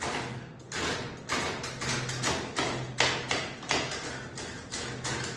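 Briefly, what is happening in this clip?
Royal Deluxe ceiling fan running fast on a 7.5 µF capacitor in place of its stock 3.5 µF one, with a steady low motor hum.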